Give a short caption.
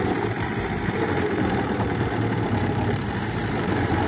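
Small crawler bulldozer's diesel engine working under load as the blade pushes wet soil and grass, its pitch rising and falling with the throttle.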